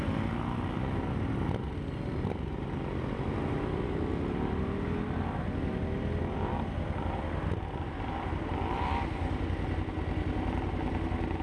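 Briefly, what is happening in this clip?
Suzuki Bandit motorcycle's inline-four engine running as the bike is ridden, its pitch rising and falling several times as it speeds up and slows, over a steady low rush of road and wind noise.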